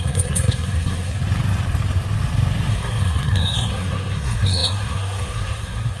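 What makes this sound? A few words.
motorcycle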